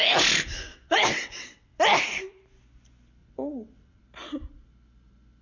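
A young woman sneezing three times in quick succession, each sneeze a short loud burst. She follows them with a couple of brief, quieter voice sounds.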